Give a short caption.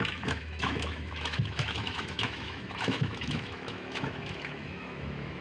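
Small live fish thrashing in a plastic tub of water.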